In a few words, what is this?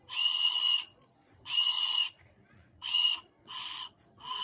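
whistle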